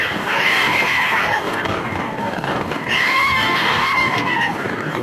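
Two long, high, wavering cries, the first about half a second in and the second near the middle, over the steady noise of motorcycles and a horse cart racing alongside, with wind on the microphone.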